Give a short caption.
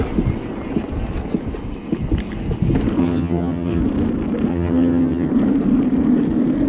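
Mountain bike riding fast, its tyres rolling on dirt with knocks from the bike over bumps.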